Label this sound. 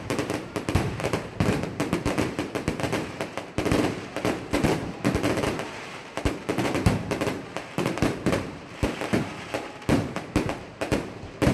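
fireworks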